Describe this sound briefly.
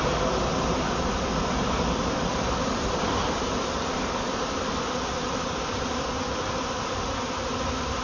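Honeybee swarm buzzing steadily, a hum of many bees as the swarm is going into a hive box.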